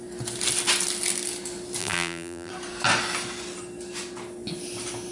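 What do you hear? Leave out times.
A metal fork scraping and pushing soft scrambled egg onto a tortilla on a ceramic plate.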